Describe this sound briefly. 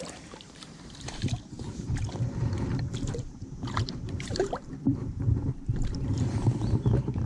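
Water sloshing and splashing unevenly, with scattered knocks and clicks.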